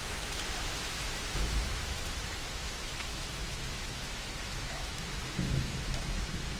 Melle, Bakumerst. Germany - Thunderstorm, Rain and Birds
Recorded with Zoom H6 earworm 3 microphone and dummyhead, use headphones
15 June 2017, 18:00